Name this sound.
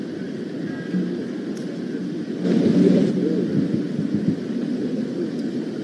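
ambient noise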